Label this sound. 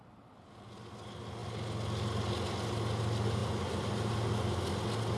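diesel locomotive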